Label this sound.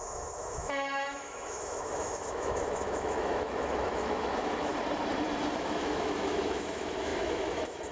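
diesel locomotive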